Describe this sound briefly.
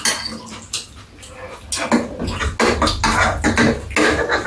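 Metal chopsticks and spoons clinking and scraping against bowls and dishes while eating.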